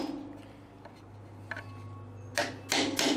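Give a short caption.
A claw hammer tapping a steel nail punch to sink finishing-nail heads below the surface of a wooden board. There are about a dozen sharp metallic taps in bunches of three to five, with a pause between bunches, and each tap rings briefly.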